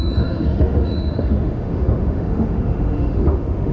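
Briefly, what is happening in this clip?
New York City subway train running with a steady low rumble.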